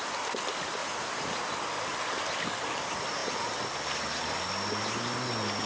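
Small waves lapping against an inflatable packraft on open water, with a light click about half a second in. From about three and a half seconds in, the low drone of a distant motorboat engine comes in and slowly shifts in pitch.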